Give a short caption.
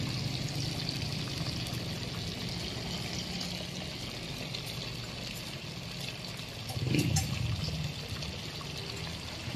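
Duck pieces deep-frying in a pot of hot oil: a steady sizzle with bubbling.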